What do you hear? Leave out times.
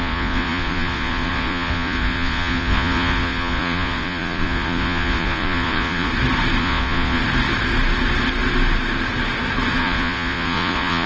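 Ski-Doo 600 X-RS snowmobile engine running steadily at trail speed.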